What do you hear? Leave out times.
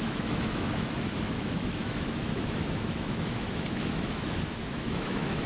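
Steady rush of wind on the microphone and surf.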